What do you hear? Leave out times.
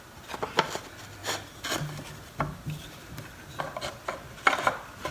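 Wooden frame pieces and a thin plywood backer being handled and slid together: scraping of wood against wood with scattered light knocks as the panel goes into the routed grooves.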